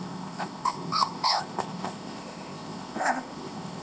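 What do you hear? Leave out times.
Labrador retriever puppies whimpering and yelping.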